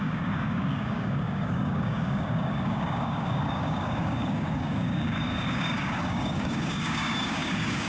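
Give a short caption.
Bombardier Challenger 300 business jet's twin Honeywell HTF7000 turbofans at takeoff power through the takeoff roll: a steady high whine over a deep rumble.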